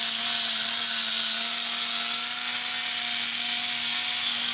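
Angle grinder running steadily, its disc grinding against the steel I-beam overhead: a steady whine over a hiss.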